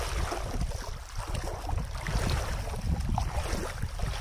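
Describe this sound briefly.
Wind buffeting the microphone.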